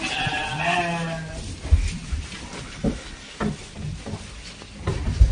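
A Karakul sheep bleats once, a call about a second long near the start. A few knocks follow, with a loud thump shortly before the end.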